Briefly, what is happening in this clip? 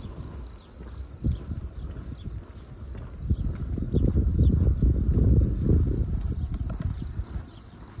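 Crickets chirping in a steady, continuous high trill.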